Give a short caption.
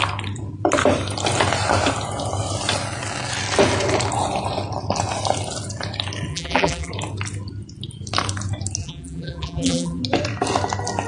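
Wooden spatula stirring a thick, sticky mash of ripe plantain cooked in ghee and melted jaggery in a pan, with wet squelching and bubbling. A few sharp knocks come where the spatula strikes the pan, with smaller clicks after.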